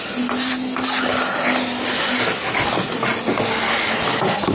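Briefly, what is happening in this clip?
Pencil lead scratching and rubbing across drawing paper in many short, irregular strokes as lines are sketched.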